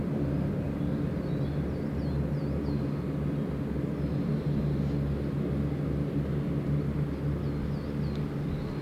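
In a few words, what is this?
engine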